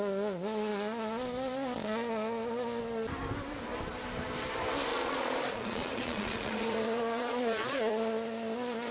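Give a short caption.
High-revving Toyota Starlet rally car engine, built to rev to 10,000 rpm, driven hard through a run of passes. Its pitch climbs steadily in each gear, drops in a sharp step at each upshift, and falls away between the bursts of acceleration.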